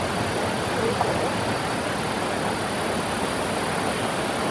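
Steady rushing of a flowing river, an even hiss of moving water.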